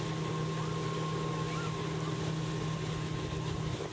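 Motorboat engine running steadily at speed while towing inflatable tubes, with water rushing in its wake.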